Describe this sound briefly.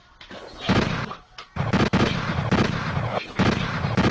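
Gunfire.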